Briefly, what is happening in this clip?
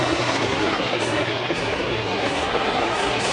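A lashup of Clyde/EMD diesel-electric locomotives hauling a container freight train past.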